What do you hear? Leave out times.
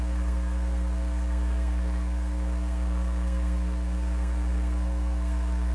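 Steady low electrical hum with a faint buzz above it, unchanging throughout.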